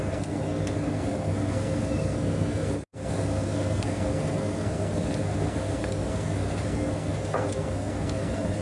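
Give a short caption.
Puffed-rice (muri) making machine running steadily while rice is fed through it.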